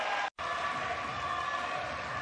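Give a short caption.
Badminton rally on an indoor court: sharp racket strikes on the shuttlecock and squeaking shoes.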